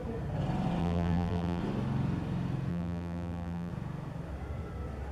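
A low rumble, like a motor vehicle going past, that swells about half a second in and fades again over the next few seconds.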